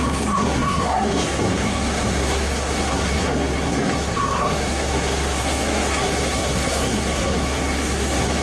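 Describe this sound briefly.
Steady running noise of a narrow-gauge passenger train heard from on board: a low engine drone under the rumble and clatter of the carriage on the rails.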